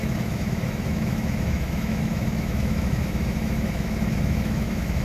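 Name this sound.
car engine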